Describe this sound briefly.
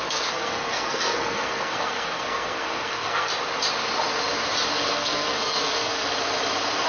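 Diesel truck engine running steadily to power a truck-mounted loader crane, with a steady hum and occasional sharp knocks as the load is handled.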